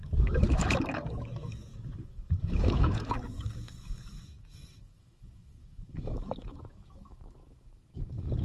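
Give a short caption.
A diver breathing through a scuba regulator.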